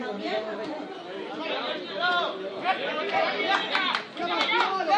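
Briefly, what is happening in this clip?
Many overlapping voices shouting and chattering: young footballers calling to each other on the pitch, mixed with spectators' talk in the stand.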